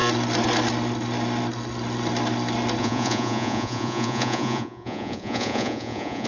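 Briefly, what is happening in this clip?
Electric angle grinder running steadily, grinding down the rough spots of a freshly welded steel support bar.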